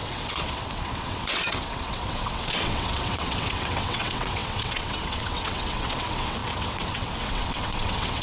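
Slices of canned luncheon meat sizzling in a frying pan over a camp burner: a steady crackling hiss with fine spitting pops, and two louder crackles about one and a half and three seconds in.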